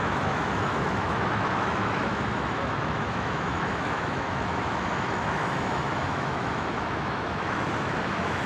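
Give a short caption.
Steady airfield noise: a continuous, even rush with a faint high-pitched whine drifting in and out.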